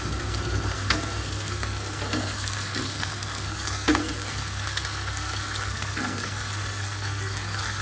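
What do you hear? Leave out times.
Pork pieces sizzling as they fry in a non-stick pan, a steady hiss throughout. A few sharp clicks of metal tongs against the pan break in as the meat is turned.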